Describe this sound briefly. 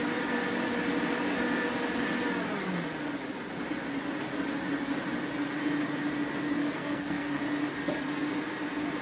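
Electric stand mixer motor running steadily while it creams butter and sugar.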